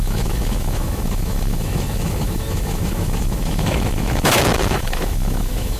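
Car cabin noise on a highway, a steady heavy road and engine rumble picked up by a dashcam, broken about four seconds in by one short, loud crash of a collision that knocks the camera loose.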